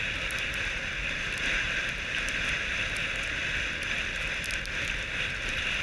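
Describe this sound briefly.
Dog sled gliding over packed snow: a steady hiss from the runners, with scattered light clicks and ticks.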